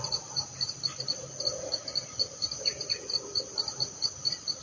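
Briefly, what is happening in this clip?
Steady, finely pulsing high trill of a forest insect chorus, with scattered fainter, irregular sounds beneath it.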